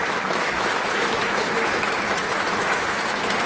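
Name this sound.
applause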